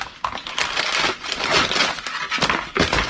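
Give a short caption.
Packing paper being crumpled and stuffed into a cardboard shipping box as padding, an irregular crinkling and rustling.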